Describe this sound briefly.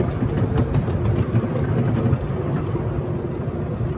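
A 10¼ inch gauge miniature railway train running, with a steady rumble of its wheels on the rails heard from an open carriage.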